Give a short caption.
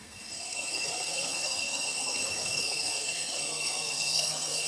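Forest ambience.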